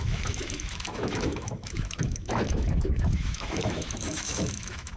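Water lapping and slapping against the hull of a small aluminium boat, with wind on the microphone and the light clicking of a spinning reel being wound in.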